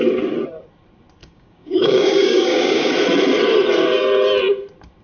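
Made-up dinosaur roar for an Allosaurus–Spinosaurus hybrid, layered from dinosaur and monster roar samples. One roar ends about half a second in. After a short pause a second, roughly three-second roar follows, trailing off in a falling note and cutting off near the end.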